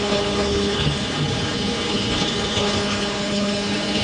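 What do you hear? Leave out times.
Table spindle moulder (wood shaper) running at speed, its cutter shaping the curved edge of a wooden board that is guided against the spindle's bearing ring. The machine's steady whine holds throughout.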